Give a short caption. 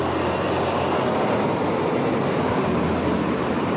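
Motor vehicle running on the road in traffic.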